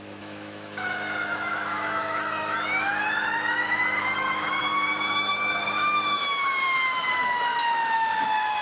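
Fire engine sirens wailing, two overlapping tones that start about half a second in, rise slowly and then fall. Under them a steady low hum runs until it cuts off about six seconds in.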